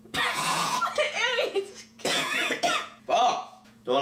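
A person's voice making sounds without words, in three bursts, the first opening with a harsh cough.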